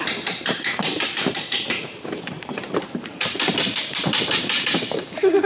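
Footsteps of several people on wooden boardwalk planks: a rapid, irregular run of sharp clacks and knocks.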